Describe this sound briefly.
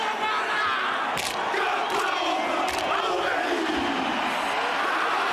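A rugby team performing a haka: a large group of men chanting and shouting in unison, in repeated rhythmic calls that fall in pitch, with occasional sharp slaps of hands on bodies.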